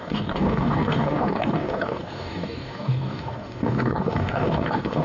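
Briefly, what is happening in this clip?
Scuba regulator breathing underwater.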